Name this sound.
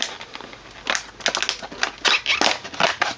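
plastic packaging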